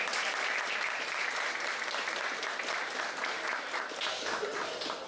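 Audience applauding, a dense run of hand claps that thins out slightly near the end.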